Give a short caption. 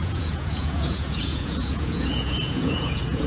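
Sharp taps and clatters of goat hooves on wooden stumps.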